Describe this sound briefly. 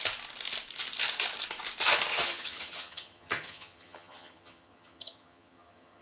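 Trading-card pack wrapper crinkling and tearing as a pack is opened.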